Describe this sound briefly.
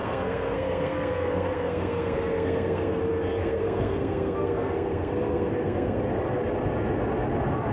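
Several tunnel-hull racing powerboats' outboard engines running at full throttle as they launch from a standing dock start and race away.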